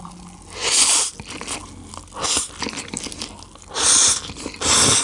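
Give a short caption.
Close-miked eating of spicy stir-fried instant noodles wrapped in thin egg-crepe strips: soft wet chewing and mouth clicks.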